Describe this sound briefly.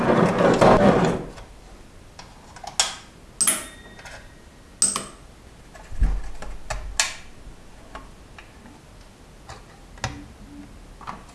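Needle-nose pliers and a screwdriver working the screws of a rusty metal Tonka toy racing car.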